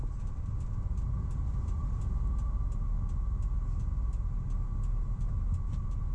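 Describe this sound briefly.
2004 GMC Savana 3500 box van on the move: a steady low rumble of engine and road noise, with a faint high whine.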